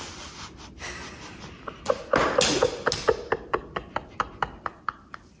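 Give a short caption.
A man breaking into laughter: a breathy snort.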